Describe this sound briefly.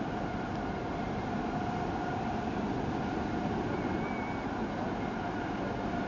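US Coast Guard HH-65C Dolphin twin-turbine helicopter hovering low, a steady rotor and turbine noise with a high two-tone whine that swells and eases a little.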